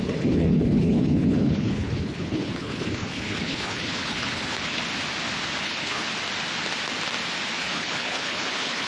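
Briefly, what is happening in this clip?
A long rumble of thunder.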